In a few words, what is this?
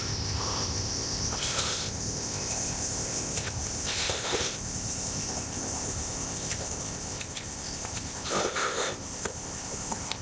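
eating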